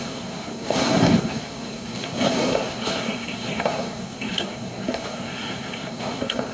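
Heavy cotton canvas rustling faintly as a sail needle and waxed twine are drawn through it and pulled tight while a grommet is hand-stitched, with two short, sharp clicks past the middle and near the end.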